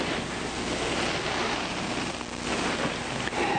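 Loud, steady rushing noise like static, filling the pause, with a faint low hum beneath it.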